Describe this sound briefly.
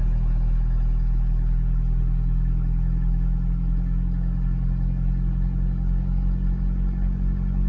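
Loud truck engine and exhaust droning steadily while cruising in fifth gear, heard from inside the cab.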